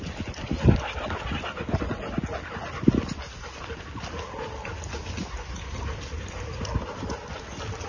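Dogs panting as they trot along a path, with irregular footsteps and a few louder thumps, the strongest about a second in and about three seconds in.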